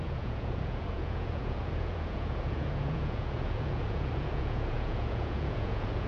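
Steady rushing of a rocky mountain river and a small waterfall, an even unbroken wash of water noise with a low rumble under it.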